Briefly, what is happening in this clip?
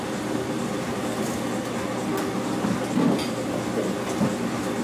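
Steady kitchen background hum.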